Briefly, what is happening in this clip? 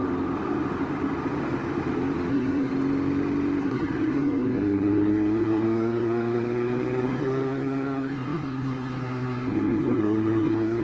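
Kawasaki ZX-10R's inline-four engine pulling through the gears under way, its pitch climbing with each acceleration and dropping back at each upshift several times.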